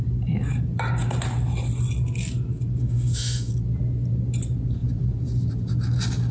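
Crushed walnut shells rattling as they are scooped from a ceramic bowl and trickled through a plastic funnel into a small fabric pincushion, in a few short bursts over a steady low hum.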